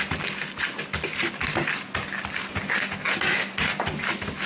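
Hands pressing and patting a sheet of oiled, buttered yeast dough flat on a worktop: faint, irregular soft pats and sticky smacks.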